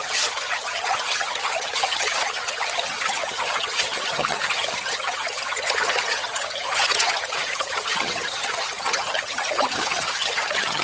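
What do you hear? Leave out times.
Shallow creek water running steadily over and around a Bazooka gold trap sluice set in a small rock-and-log dam, a continuous trickling rush.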